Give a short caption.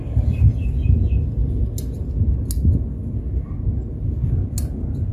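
Scissors snipping through bok choy stems during the harvest.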